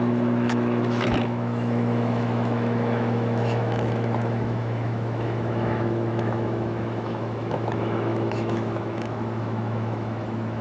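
A steady machine hum from a running motor or engine, with a few light knocks and handling clicks about half a second in; the hum drops to a quieter level near the end.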